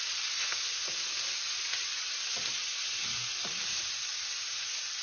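Tofu cubes, bell peppers and onion sizzling steadily in a frying pan, stirred with a wooden spatula that scrapes through them in a few short strokes.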